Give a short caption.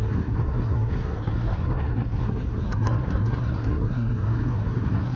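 Steady low rumble of travel noise with wind buffeting the microphone.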